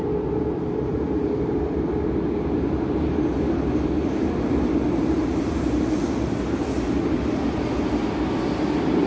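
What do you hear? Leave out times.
Madrid Metro train pulling into the station from the tunnel, with a continuous rumble.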